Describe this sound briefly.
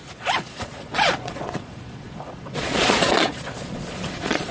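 Backpack zipper being pulled open in several quick strokes.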